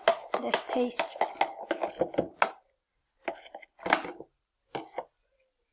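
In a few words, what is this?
juicer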